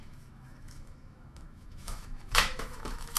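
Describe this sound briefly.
A new box of Upper Deck Series One hockey cards being opened and unpacked: plastic wrapping crinkling and tearing, with irregular knocks and taps of the cardboard box and packs on the counter.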